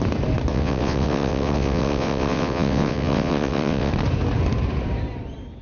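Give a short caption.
Fireworks going off in rapid succession.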